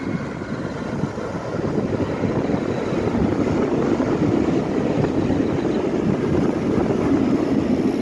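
Electric commuter train running past on an embankment: a steady rumble that swells in the middle and eases toward the end, with a faint high whine over it. Wind buffets the microphone throughout.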